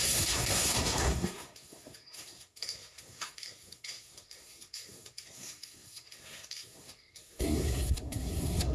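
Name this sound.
spray can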